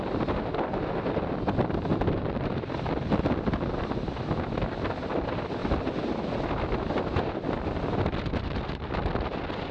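Strong wind buffeting the microphone over the steady rush of storm surf breaking on the beach.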